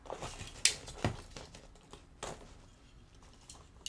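Paper and card inserts being pulled out of a nylon backpack pocket and handled: several short crinkles and taps spread out over a few seconds.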